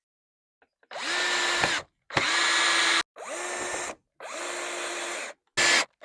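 Cordless drill driving screws into the end of a wooden branch: the motor runs in six short bursts of about a second or less, each winding up and then down, with brief pauses between.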